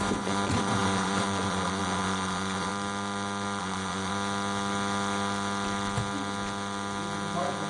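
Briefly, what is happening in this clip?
Steady electrical mains hum with many overtones, coming through the lecture-hall PA microphone.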